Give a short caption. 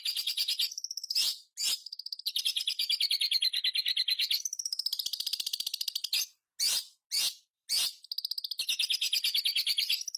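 Long-tailed shrike (pentet) singing: long runs of fast, chattering pulsed notes that rise and fall in pitch, broken by short sharp single calls.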